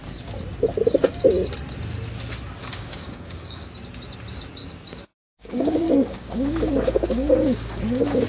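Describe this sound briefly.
Domestic pigeons cooing in a cage.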